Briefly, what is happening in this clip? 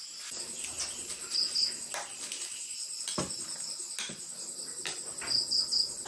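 Crickets chirping: a steady high drone with repeated trains of rapid pulsed chirps. Several sharp knocks or clatters sound now and then.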